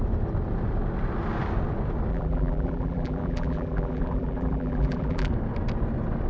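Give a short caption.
Steady road and engine noise heard inside the cabin of a vehicle driving along a highway, with a few faint ticks.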